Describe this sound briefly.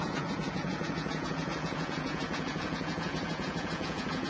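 Small single-cylinder petrol engine running steadily at a constant speed, driving a soybean dehulling and splitting machine.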